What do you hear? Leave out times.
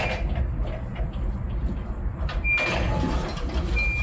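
Forklift engine running steadily, with intermittent high reversing beeps and several heavy clunks as forks and pallets knock together.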